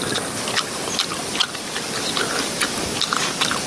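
A person chewing with the mouth open, irregular sharp wet smacking clicks as he eats.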